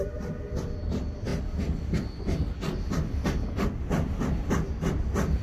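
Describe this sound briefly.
Steam locomotive's chime whistle sounding a chord in four blasts: short, long, short, long.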